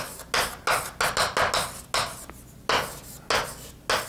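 Hand-writing strokes on a writing surface: an irregular run of about a dozen short, sharp taps and scratches, roughly three a second.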